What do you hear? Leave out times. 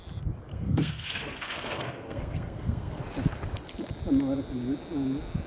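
Wind buffeting the microphone of a handheld camera.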